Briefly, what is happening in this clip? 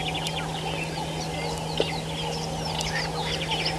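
A chorus of wild birds chirping and calling.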